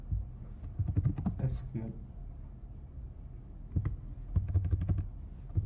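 Typing on a computer keyboard: a quick run of key clicks about a second in, another burst from about four seconds in, and more keys near the end.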